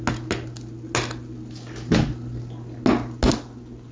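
A wooden spatula tapping on the crisp broiled skin of a roasted pig's head, a series of sharp, irregular taps with the two loudest about three seconds in; the hard taps show the skin has turned crunchy.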